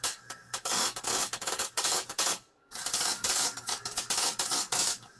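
110-volt hobby MIG welder's arc crackling and spattering as a weld is laid on steel, in two runs with a short break between them about two and a half seconds in. The welder puts the poor, sputtering welds down to running low on shielding gas.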